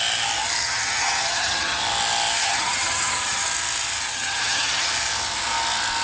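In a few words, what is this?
shearing handpiece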